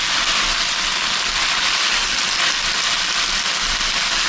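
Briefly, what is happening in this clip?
Salt fish and chopped vegetables frying in olive oil in an enamelled cast-iron pan: a steady sizzle, with the soft scrape of a silicone spatula stirring now and then.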